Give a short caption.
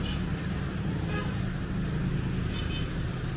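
Road traffic: cars and motorbikes passing along the street, the low rumble swelling and fading several times as vehicles go by.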